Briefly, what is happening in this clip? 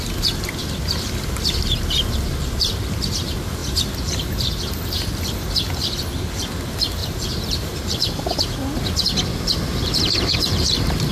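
A flock of Eurasian tree sparrows chirping in many short, high chirps while they bathe, fluttering their wings in shallow water, over a steady low rumble.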